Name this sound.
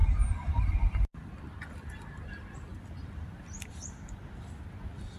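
bird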